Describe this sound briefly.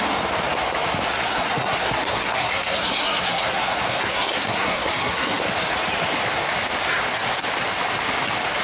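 Hoofbeats of a ridden horse on sand arena footing: a run of soft, irregular thuds that grows fainter as the horse moves away.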